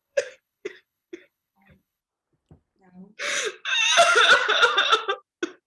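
A woman sobbing: a few short catching breaths, then a long, wavering crying wail about three seconds in.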